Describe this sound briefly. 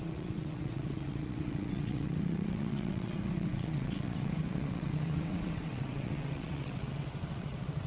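Motor scooters and a car driving through a flooded street: their engines run while water splashes and washes around the wheels, a steady mix of engine noise and rushing water.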